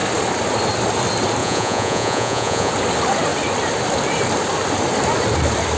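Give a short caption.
A broad, fast-flowing river rushing, a steady wash of running water.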